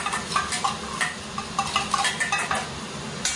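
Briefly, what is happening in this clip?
A metal spoon scraping and tapping chopped garlic out of a steel cup into a wok of hot oil, with many quick clicks and knocks.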